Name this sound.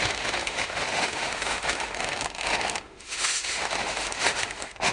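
plastic bag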